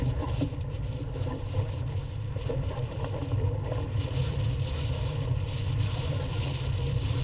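Steady wind buffeting the microphone, with the rush of water along the hull of a sailboat under sail in choppy water.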